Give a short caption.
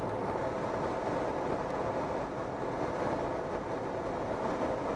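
Cessna 172's piston engine and propeller droning in the cockpit, mixed with steady rushing airflow, on final approach.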